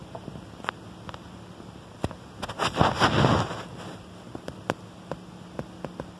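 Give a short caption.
Handling noise.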